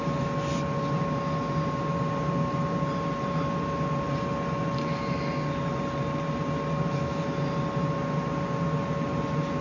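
Steady mechanical hum with two even, high tones held over it, like a motor running, and faint soft rubbing of hands rolling dough ropes on a wooden board.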